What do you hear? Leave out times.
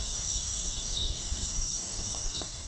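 Steady high-pitched chorus of crickets and other night insects, with a few faint clicks.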